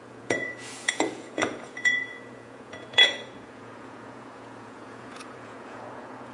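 A clear cup clinking and knocking against a wall and baseboard as it is brought down to trap a spider. About six sharp clinks, each with a short ring, come in the first half, and the last one is the loudest.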